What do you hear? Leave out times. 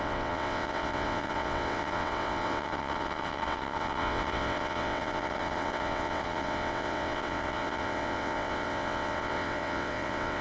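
Jawa 20 Pionýr moped's 50 cc two-stroke single-cylinder engine running at a steady speed while riding along.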